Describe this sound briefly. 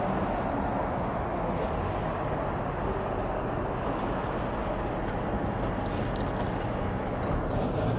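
Highway traffic: trucks and other vehicles driving past, a steady mix of engine and road noise that swells a little as vehicles go by.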